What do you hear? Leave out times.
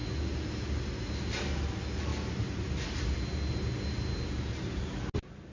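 Steady low rumble of an idling pickup truck engine, with a couple of faint clicks.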